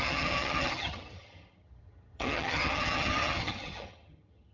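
VW Crafter diesel engine being turned over on its starter motor twice, each crank lasting about a second and a half with an even pulsing, and dying away without running on. It is a test crank on a freshly fitted timing belt, checking whether the engine will turn and fire after the old belt frayed and the van cut out.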